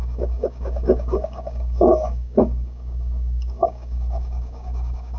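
Orange wax crayon scribbling quickly on paper: a run of short back-and-forth rubbing strokes, with a few sharper knocks about halfway through, over a steady low hum.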